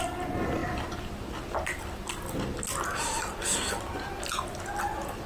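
A person chewing food close to the microphone, with irregular wet mouth clicks and smacks.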